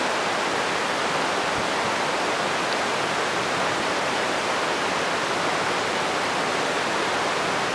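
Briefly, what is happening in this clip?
Heavy rain pouring down steadily, an even hiss that does not let up.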